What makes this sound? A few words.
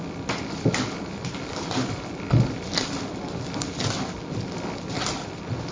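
dough kneading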